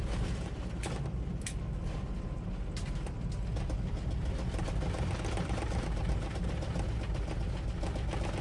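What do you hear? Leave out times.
Cabin noise of a Boeing 747-400 landing, heard from a window seat: a steady rush of engine and airflow noise.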